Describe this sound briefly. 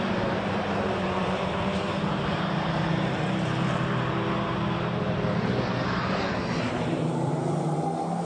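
Historic racing cars, Minis and small sports cars, running on track, their engines rising and falling in pitch as they go through the corners and past.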